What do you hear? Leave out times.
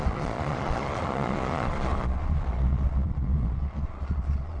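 Tram running along the track: its wheels rumble on the rails.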